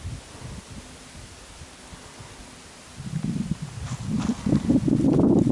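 Wind buffeting the handheld camera's microphone: a low rumble that fades almost away in the first half and builds again from about three seconds in.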